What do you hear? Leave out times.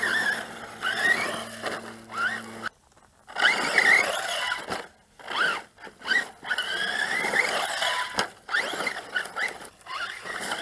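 JLB Racing 21101 RC truggy's brushless motor whining up and down in pitch in short throttle bursts, with tyres scrabbling and skidding on dirt. A steady low hum runs underneath for the first two-thirds and stops abruptly.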